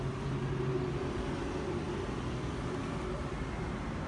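Steady low mechanical rumble with a faint pitched drone, like a running engine.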